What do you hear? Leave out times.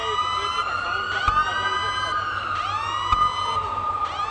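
Emergency vehicle sirens sounding together.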